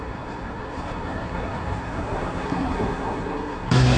Above the Kingsway Telephone Exchange - London, (Above the Kingsway Telephone Exchange)
20 July 2009, 21:43